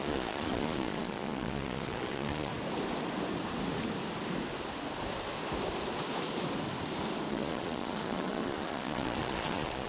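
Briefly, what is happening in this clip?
Whitewater rapids rushing and splashing around a kayak in a steady, unbroken roar, with wind noise on the microphone.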